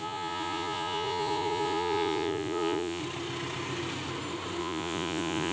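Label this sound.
train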